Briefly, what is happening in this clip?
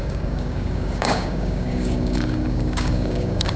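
Sharp clicks of a Tomb Guard's metal-tapped dress shoes on the stone plaza.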